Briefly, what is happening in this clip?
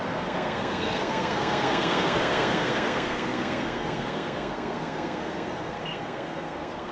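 City street traffic noise.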